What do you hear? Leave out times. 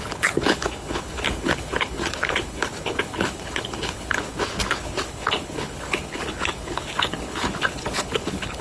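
A person biting and chewing chicken wings close to the microphone: quiet.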